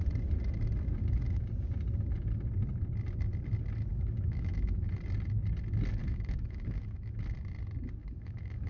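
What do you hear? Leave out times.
Car driving on a narrow road, heard from inside the cabin: a steady low rumble of engine and tyres, with a couple of brief swells of hiss.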